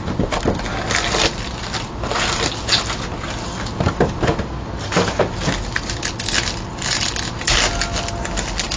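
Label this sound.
card pack wrapper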